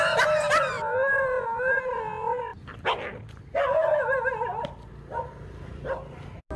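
A dog barking at first, then two long wavering howling cries with short yelps between them, as it attacks a stuffed fake tiger.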